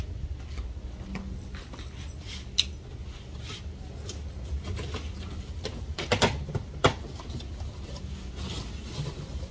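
Large cardboard shipping box being handled and opened: scattered scrapes and taps of cardboard, with a cluster of sharper clicks about five and a half to six and a half seconds in, over a low steady rumble.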